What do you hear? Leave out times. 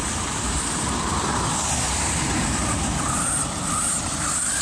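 WLtoys 12428 electric RC truck driving over grass and dirt, its motor and gearbox whining with short revs that rise in pitch.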